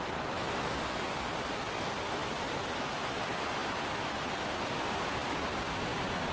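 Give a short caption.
Steady rushing water, an even unbroken wash of noise with no surges or pauses.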